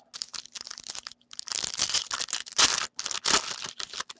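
Foil wrapper of a 2013-14 Panini Select hockey card pack being torn open and crinkled in the hands: a run of crackling rustles, the loudest rips about three seconds in.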